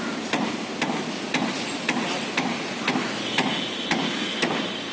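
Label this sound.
hammer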